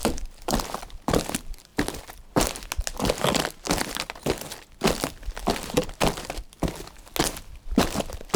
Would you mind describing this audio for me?
Sound effects > Human sounds and actions
Warlking on dry bark crunch (woody gravel) XY 2
Subject : Hand held recording of me walking on some tree bark and dusty ground in a barn where we keep the wood. Date YMD : 2025 04 22 Location : Gergueil Indoor, inside a barn where we keep the wood. Hardware : Tascam FR-AV2 Rode NT5 XY mode. Weather : Processing : Trimmed and Normalized in Audacity.
foot, foot-steps, FR-AV2, NT5, Rode, Walking, woody